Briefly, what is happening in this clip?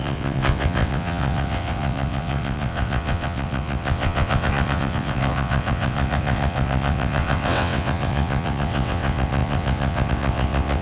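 Kubota ZT140 single-cylinder diesel engine on a two-wheel walking tractor, running steadily with a fast, even knock as the tractor drives along.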